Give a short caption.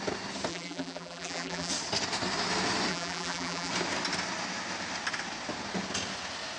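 Faun Variopress garbage truck's diesel engine running, with irregular metallic clanks and knocks from its rear loading equipment.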